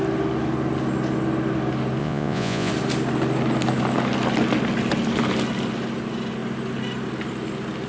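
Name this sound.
mountain bike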